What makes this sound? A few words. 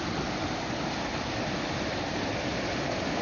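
river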